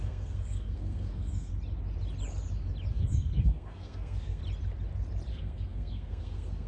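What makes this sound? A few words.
bird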